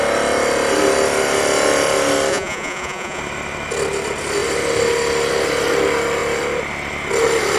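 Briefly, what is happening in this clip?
A 3/8-inch spindle gouge cutting a small bead into a wooden spatula blank spinning on a wood lathe.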